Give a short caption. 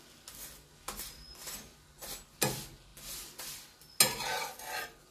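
A metal spatula scraping across a flat griddle pan in several short strokes as a thin crepe is lifted and turned.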